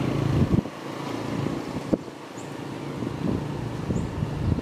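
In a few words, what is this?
vehicle engine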